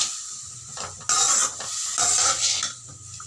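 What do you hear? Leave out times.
Cauliflower florets frying in a pan, sizzling while a slotted spatula stirs and scrapes them in irregular strokes.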